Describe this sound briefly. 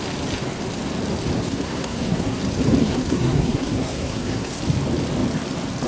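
Steady hiss of rain falling throughout.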